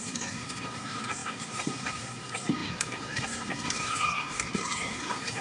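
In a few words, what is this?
chicken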